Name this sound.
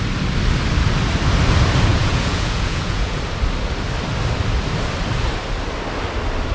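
wind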